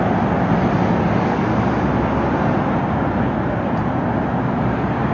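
Steady city street traffic noise: cars running on the road beside the sidewalk, an even hum with no single event standing out.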